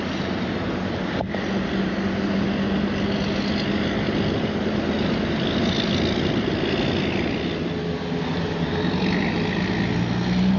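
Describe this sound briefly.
Vehicle engine pulling away and accelerating through the gears, its pitch climbing and dropping back at each shift, over steady road noise.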